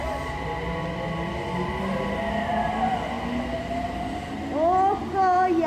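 Electric commuter train in an underground station, its motor whine holding several steady tones that slowly fall in pitch. Near the end a voice calls out over it.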